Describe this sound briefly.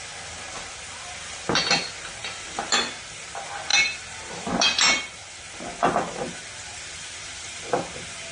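Kitchen handling sounds on a gas hob.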